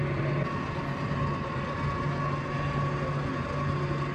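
Electric chili-grinding mill running, with a steady low hum and a thin steady whine above it.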